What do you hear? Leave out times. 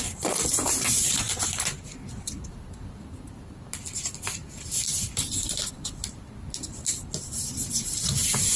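Paper being torn and handled by hand: scattered crackles and rustles.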